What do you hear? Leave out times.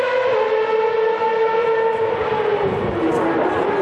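Red Bull Racing Formula 1 car's 2.4-litre Renault V8 at high revs.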